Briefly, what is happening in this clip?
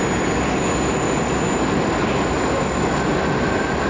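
Articulated Nova Bus LFS diesel city bus idling at a curbside stop, over a steady rumble of street traffic.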